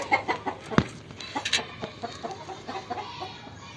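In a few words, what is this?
chicken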